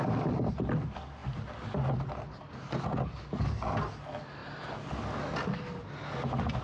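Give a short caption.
Knocks, bumps and scrapes of a large plywood sheet being lifted and carried by hand, over a steady low rumble.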